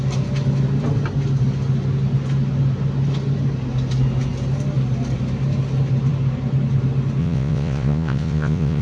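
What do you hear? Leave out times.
Excavator's diesel engine running steadily under load, heard from inside the cab, a strong low hum with higher tones that come and go as the arm works.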